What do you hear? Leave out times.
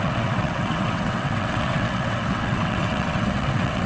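Rostselmash SK-4 self-propelled combine harvester running at a steady, even pitch while harvesting, its engine and threshing machinery working as it throws out straw.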